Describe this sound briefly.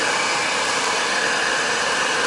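Handheld hair dryer running steadily, blowing hot air onto plastic shrink wrap to shrink it tight around a gift basket.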